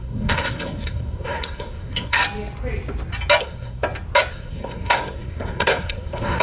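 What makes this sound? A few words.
brake adjuster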